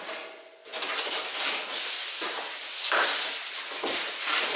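Plastic bubble-wrap packaging rustling and crinkling as it is handled, with louder crackles about three seconds in and again near the end.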